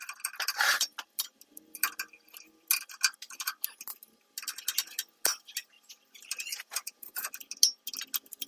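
Wrench turning nuts on the brake linkage of a Landini DT85 tractor: quick, uneven runs of sharp metallic clicks.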